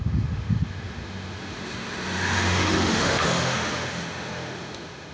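A motor vehicle passing by, its engine swelling to the loudest point about two and a half seconds in and then fading away, with one short click near the peak.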